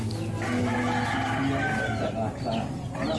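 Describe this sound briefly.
Birds calling.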